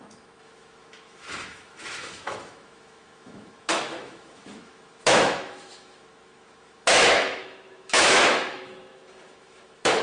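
Hatchet chopping wood: a few light strikes, then five heavy, sharp blows spaced one to two seconds apart, each with a short echoing decay.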